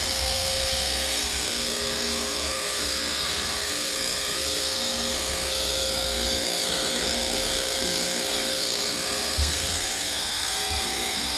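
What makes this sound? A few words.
dog clippers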